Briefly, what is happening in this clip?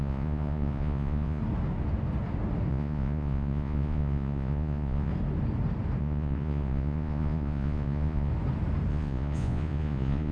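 Freight train rolling past, a steady loud rumble of wagon wheels on the rails.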